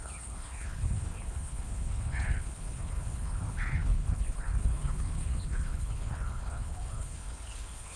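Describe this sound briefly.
Birds calling in the open.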